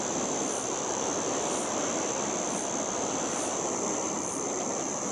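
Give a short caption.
White drummer cicada (Arunta perulata) calling: a loud, continuous high-pitched buzz that holds steady without a break.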